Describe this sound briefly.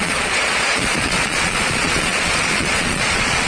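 Heavy rain falling steadily in a constant hiss.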